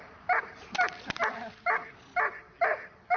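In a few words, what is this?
dog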